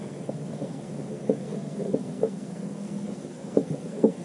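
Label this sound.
drain screw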